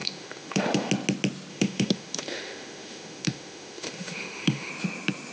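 Stylus tapping and clicking on an iPad's glass screen during handwriting: a quick run of sharp taps in the first two seconds, then a few scattered ones.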